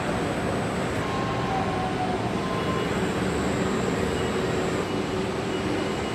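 Steady factory machinery noise: an even rumble and hiss with faint humming tones.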